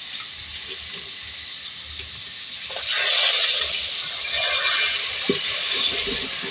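Onion, garlic and spice masala sizzling in hot oil in a metal pot. About three seconds in, half a cup of water is poured in and the hiss swells loudly for about a second, then settles back to a sizzle as a wooden spoon stirs it.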